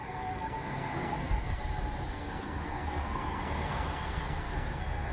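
Modern street tram passing close by: a steady running rumble with a faint whine, the hiss swelling as it goes past just after the middle.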